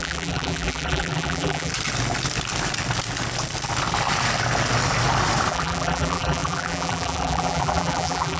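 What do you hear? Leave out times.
Beaten egg sizzling in a nonstick frying pan over a gas flame, a steady crackly hiss with scattered pops over a low hum.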